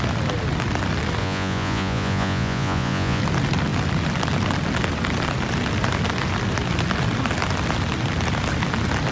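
Steady hiss of light rain with many scattered small drop ticks.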